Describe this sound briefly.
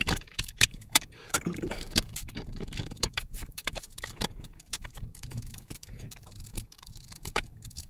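Small plastic and metal parts of a game controller's trigger frame clicking and rattling as it is taken apart by hand, in many irregular sharp clicks over a low steady hum.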